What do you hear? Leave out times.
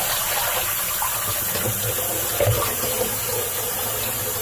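Kitchen tap running into a stainless steel sink while raw chicken pieces are swished by hand in a plastic basin of water and the water is tipped out, a steady splashing rush.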